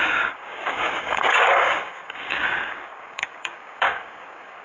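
Hand work on a Mercedes W115 brake caliper, with a metal retaining clip being bent around the piston's dust seal. Rustling and scraping come first, then three short sharp clicks about three and a half to four seconds in.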